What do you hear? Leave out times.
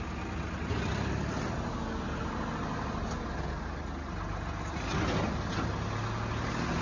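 Tractor diesel engines running steadily as a tractor hauls a trolley across the field.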